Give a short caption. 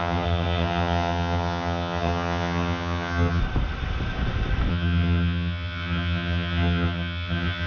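Wind rumbling on a bike-mounted action camera's microphone while riding.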